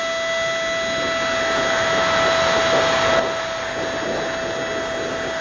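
The 50 mm electric ducted fan of a small model jet running at steady throttle: a steady high whine over rushing air noise.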